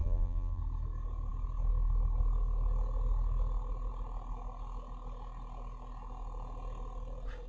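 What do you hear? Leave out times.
School bus engine running, heard from inside the cabin.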